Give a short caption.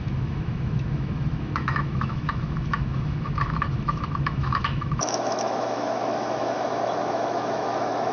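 Light clicks and scrapes of a rag and a new oil filter being handled and threaded onto the motorcycle's filter mount by hand, over a steady low background hum.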